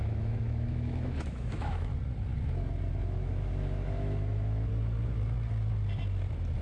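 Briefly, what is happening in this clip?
Adventure motorcycle engine running on a gravel road, heard from a camera mounted on the bike, under a heavy low rumble.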